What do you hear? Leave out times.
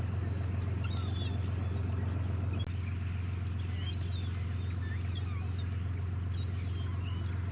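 Gulls calling repeatedly, short high cries that mostly fall in pitch, over a steady low rumble.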